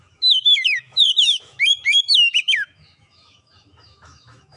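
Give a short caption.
Oriental magpie-robin (kacer) singing in short phrases of clear whistled notes that sweep up and down.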